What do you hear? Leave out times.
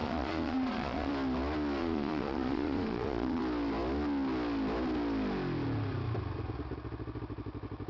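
Kawasaki Ninja 250R's parallel-twin four-stroke engine through a full Tyga exhaust system.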